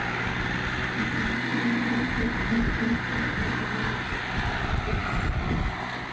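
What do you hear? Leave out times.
Diesel engines of two farm tractors, a Massey Ferguson 5245 DI and a Mahindra, running hard under heavy load as they pull against each other, rear tyres spinning in the dirt.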